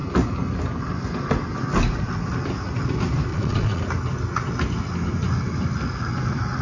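Small OO-gauge model shunting locomotive running slowly with a rake of tank wagons: a steady electric motor whirr, with a few sharp clicks as the wheels cross rail joints and points.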